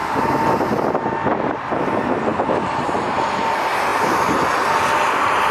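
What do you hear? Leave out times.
Boeing 767 jet on final approach.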